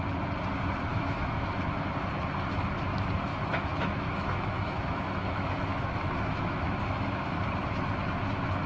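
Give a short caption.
A steady, even drone, with a few sharp clicks of metal tongs knocking against the frying pan as the pasta is tossed.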